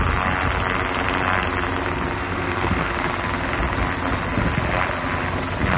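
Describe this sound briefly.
Prototype all-electric Mosquito ultralight helicopter running: the electric drive motor's steady whine and the rotor's chop.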